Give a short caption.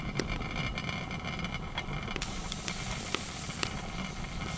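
Covered aluminium pot boiling over a wood fire, with steam hissing out under the lid.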